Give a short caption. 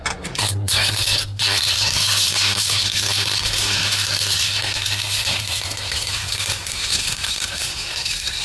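Stick (arc) welding on a steel truck chassis.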